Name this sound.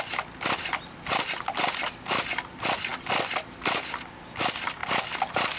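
recoil starter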